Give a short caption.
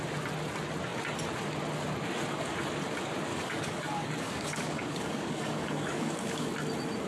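Steady noise of a bicycle rolling over a brick street, with a few sharp clicks and rattles from the bike and a faint low hum under it.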